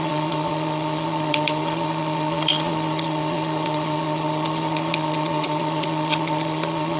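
Light clicks and taps of fingers folding a sheet of rice paper around a rice filling on a wooden cutting board, with one sharper tap about two and a half seconds in. Under them runs a steady hum of several fixed tones from a running appliance.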